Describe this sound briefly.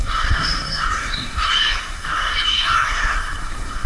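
Wild turkeys calling: a string of sharp, separate cutting notes.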